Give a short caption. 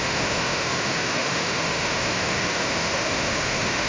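Waterfall: a steady, unbroken rush of water falling down a rock face.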